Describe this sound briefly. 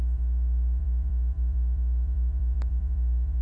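Steady electrical mains hum, low with a row of higher overtones, unchanging throughout.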